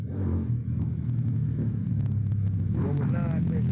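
An engine running steadily with a low drone. A short voice sounds about three seconds in.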